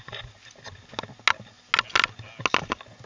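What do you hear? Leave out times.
Camera handling noise: scattered sharp clicks and knocks with bursts of rubbing and rustling as the camera is moved against a wetsuit and dive gear, with quiet gaps between.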